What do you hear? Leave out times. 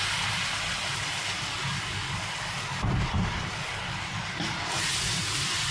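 Water poured into a hot frying pan of buttery date-syrup and walnut filling, sizzling steadily. A wooden spoon stirs it in with a few knocks on the pan.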